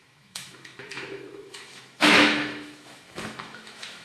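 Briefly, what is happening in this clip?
Fabric being handled, folded and laid over an upholstered chair seat on a table.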